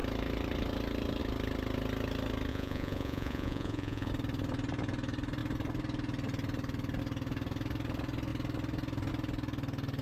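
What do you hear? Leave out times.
Small boat engine running steadily, its pitch wavering slightly.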